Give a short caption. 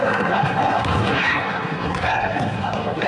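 A basketball bouncing and thudding on a hardwood gym court amid players' shouts and chatter, with short sharp knocks scattered through.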